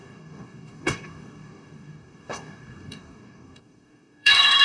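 A few soft taps while a number is dialled on a smartphone, then about four and a half seconds in a mobile phone starts ringing loudly, a bright trilling ringtone.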